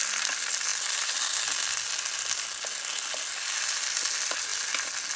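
Sausages sizzling as they fry in a hot aluminium mess tin, with a few light clicks of a utensil turning them in the pan.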